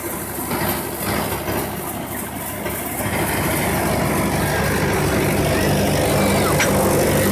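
Mahindra 585 DI tractor's diesel engine running under load, driving a wheat thresher, with the thresher's steady drone and clatter of grain and straw. It gets louder a little over three seconds in.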